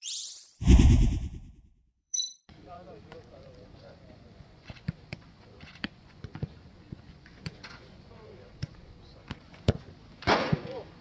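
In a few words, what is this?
football kick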